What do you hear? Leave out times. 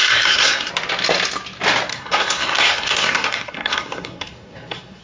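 Dried chickpeas poured from a plastic bag into a stainless-steel bowl: a loud rush of rattling against the ringing metal, thinning to scattered clicks of single peas.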